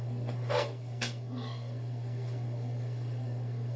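Steady low mechanical hum, with two short knocks about a second in.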